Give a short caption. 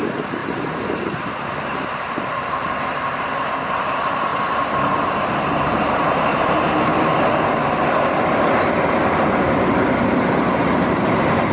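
Alsthom diesel-electric locomotive number 4207 running slowly on yard track.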